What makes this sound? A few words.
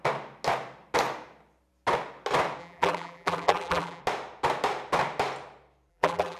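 hammer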